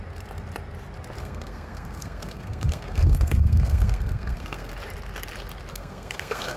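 Clear plastic wrap on a rolled sheet of motorcycle decals crinkling and crackling as it is unrolled and pressed flat by hand, with a dull thump about two and a half seconds in.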